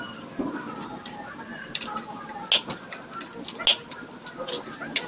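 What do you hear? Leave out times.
Scattered sharp clicks or knocks, about seven at uneven intervals.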